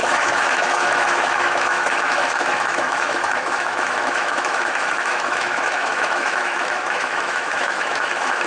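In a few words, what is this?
applause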